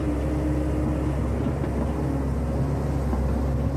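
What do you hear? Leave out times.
SANY crawler excavator's diesel engine running steadily under working load while the machine digs, a constant drone with a strong low hum.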